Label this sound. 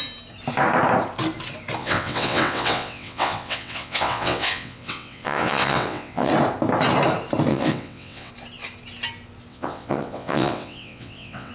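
metal toy parts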